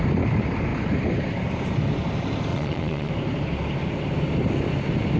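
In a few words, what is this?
truck engine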